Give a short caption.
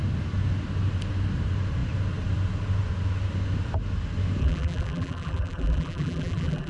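Steady rumble of road traffic on a bridge, with a low hum, and a few light clicks and taps over it.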